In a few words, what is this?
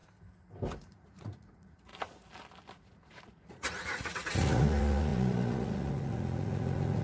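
car exhaust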